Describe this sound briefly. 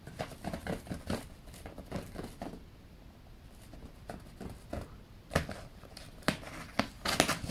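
Bengal kittens scrambling in and around a nylon play tunnel.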